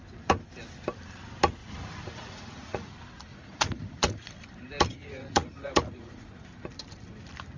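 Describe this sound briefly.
A large curved fish-cutting knife chopping through a trevally's head and striking a wooden block.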